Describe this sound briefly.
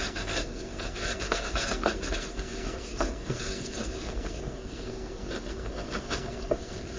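A folded cloth wetted with rubbing alcohol rubbed back and forth over the plastic base hood of a Bissell PowerForce Bagless vacuum, buffing out scratches.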